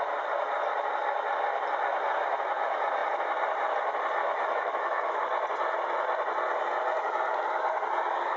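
Model N&W 1218, a 2-6-6-4 steam locomotive, running along layout track: a steady whirring rattle of its electric motor and wheels on the rails.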